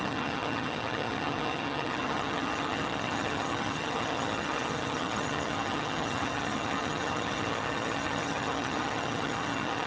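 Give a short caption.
Milling machine cutting a metal block with an end mill: the spindle and cutter run steadily, with a hiss and a few held tones.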